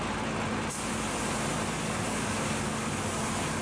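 Compressed-air paint spray gun hissing steadily as the colour coat goes on, the hiss turning brighter about a second in, over a steady motor hum.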